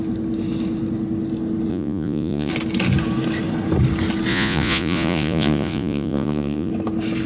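A paper food wrapper rustling and crinkling in a few short, faint rustles as it is handled and folded, over a steady low hum inside a car.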